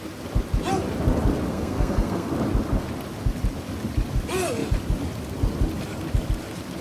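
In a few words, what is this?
thunderstorm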